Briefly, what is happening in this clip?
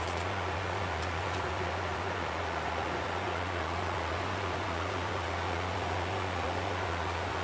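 Steady cockpit drone of a Bombardier Q400 in cruise: its Pratt & Whitney PW150A turboprops and six-blade propellers give a strong, even low hum under a steady hiss, unchanging throughout.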